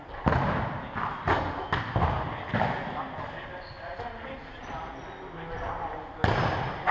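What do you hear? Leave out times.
Indoor football being played in a sports hall: the ball is kicked and bounces on the hall floor in repeated thuds that echo off the walls, mixed with players' calls and shouts.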